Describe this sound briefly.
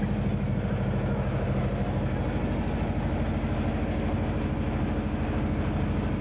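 Boat engine running steadily with a low, even throb.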